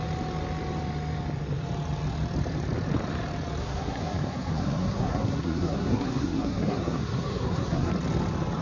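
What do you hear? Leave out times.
Quad bike (ATV) engines running, a steady drone whose pitch rises and falls as the machines ride along.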